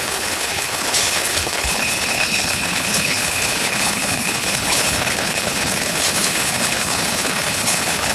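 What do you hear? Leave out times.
Steady rain on a cotton tent mixed with the hiss of a gas camping stove burner, with a few light knocks as potato pieces drop into a pot of water on the stove.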